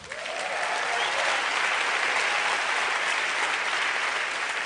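Audience applauding, building up within the first second and holding steady, then starting to fade near the end.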